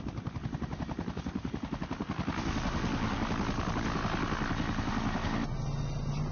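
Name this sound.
machine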